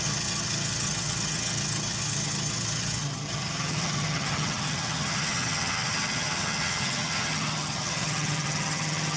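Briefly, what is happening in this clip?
Small boat's motor running steadily with a low, even drone.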